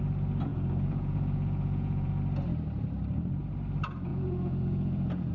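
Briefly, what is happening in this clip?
Lombardini diesel engine of a Palfinger F3-203PX truck-mounted forklift running, its speed stepping up and down several times as the mast is lowered and the machine drives off.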